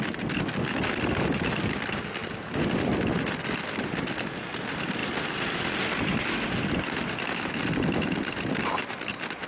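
Kick bike rolling over a brick-paved path: a steady rumbling rattle from the wheels and frame that swells every two to three seconds.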